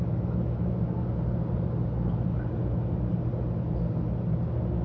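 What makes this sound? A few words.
aquarium air pump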